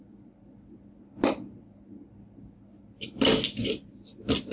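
Sharp clicks and knocks of a small glass glitter vial being capped and handled: a single click about one and a half seconds in, a louder cluster of knocks around three and a half seconds, and another click near the end.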